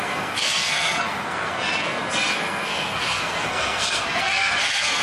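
Birds in the trees giving short, scratchy calls every second or so, over a steady background hiss.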